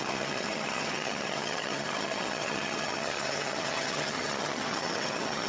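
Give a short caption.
Steady helicopter engine and rotor noise with a constant whine, unchanging throughout.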